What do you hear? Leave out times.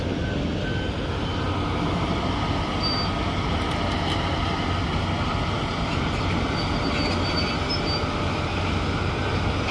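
Track maintenance machine running steadily on the rails, with short high-pitched beeps now and then.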